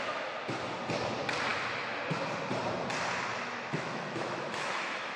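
A few dull thuds ring out in a large indoor futsal hall, over the hall's steady reverberant background noise.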